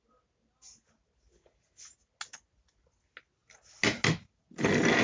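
A wooden Cub Scout pinewood derby car set down on a desk with two sharp knocks about four seconds in, then its plastic wheels rolling across the desktop for about a second. Before that, only a few faint handling clicks.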